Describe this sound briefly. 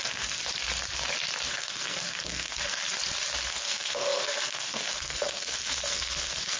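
Sliced onions and curry leaves sizzling in hot oil in a nonstick pan, with many small crackles, while being stirred with a wooden spatula.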